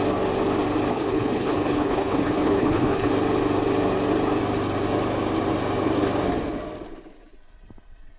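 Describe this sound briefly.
Hyundai HYM460SP petrol lawnmower engine running steadily with the blade spinning while a garden hose feeds its deck washport, sluicing water and clippings out from under the deck.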